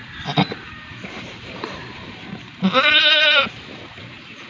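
Goat bleating once, a single long wavering call about three seconds in.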